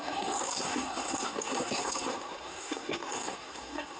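RadRover electric fat-tyre bike riding over a rough, dry dirt path: steady tyre noise broken by many irregular rattles and knocks as the bike goes over bumps.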